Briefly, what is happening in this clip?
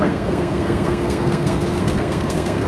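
Indesit IDC8T3 condenser tumble dryer running: a steady rumble of the motor and turning drum with a constant hum, and irregular light clicks from the tumbling load.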